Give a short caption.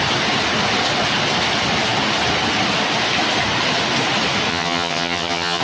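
Heavy thunderstorm rain pouring steadily, with water streaming off a roof edge.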